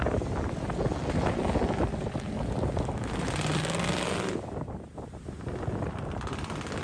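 Ford F-150 pickup revving as it spins its tyres through mud and throws it, with wind buffeting the microphone.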